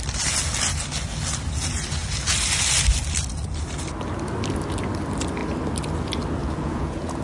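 Dogs rustling and shuffling through dry fallen leaves on grass, with a low thump about two and a half seconds in. Then a dachshund puppy gnaws on a rubber toy: a run of small, sharp clicks of teeth on rubber.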